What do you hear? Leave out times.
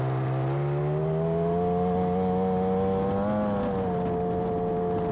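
Polaris RZR side-by-side's engine running under way on a dirt trail, its pitch rising and falling several times as the throttle is opened and eased off.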